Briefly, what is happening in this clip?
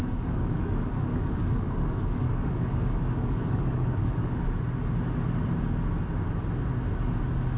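2024 Audi A3 Sportback's 1.5 TFSI four-cylinder turbo petrol engine running steadily on the move, its low hum blended with tyre and road rumble.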